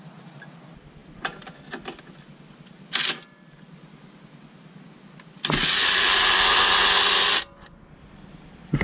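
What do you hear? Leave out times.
Scattered light metal clinks and taps of tools on a car's front hub and brake.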